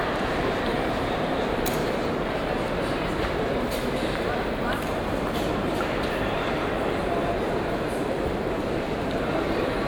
Airport Marrakesch-Menara - great hall ambience, ground floor
while recording the hum of this airport, i was wondering about the similarity of controled and regulated airport ambiences in general.
(Sony D50, OKM2)
1 March, 10:35